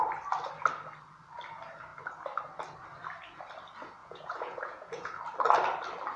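Thick wet acrylic screeding putty being mixed by hand in a plastic bucket, in irregular wet strokes, loudest about five and a half seconds in.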